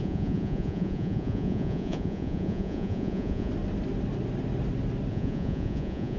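Cabin noise of a Boeing 767-300 rolling along the runway after touchdown, spoilers raised: a steady low rumble of engines and wheels. Two brief clicks come about one and a half seconds in and near the end.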